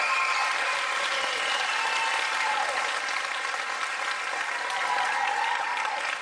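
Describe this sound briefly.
Audience applauding, with a few voices calling out over it; the applause slowly fades away.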